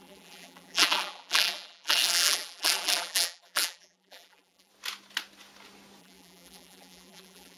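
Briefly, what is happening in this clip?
A cordless drill-driver running on a mower deck's idler arm bolt in short bursts, among clicks and clanks of metal parts being handled.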